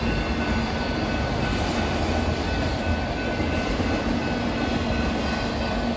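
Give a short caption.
Union Pacific manifest freight train's autorack cars rolling steadily past a grade crossing, steel wheels running on the rails in a continuous rumble.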